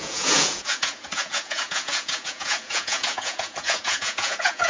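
Broom bristles sweeping clay cat litter granules across a bare hardwood floor: one long scratchy stroke, then a quick run of short scratchy strokes, several a second.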